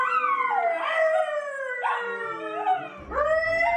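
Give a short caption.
A yellow Labrador and a brown poodle howling together with a man howling along.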